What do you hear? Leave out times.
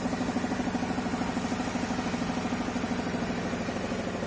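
Engine-driven air compressor running steadily with an even, rapid pulsing beat, pumping air through a hose into drums lashed to a sunken boat to float it.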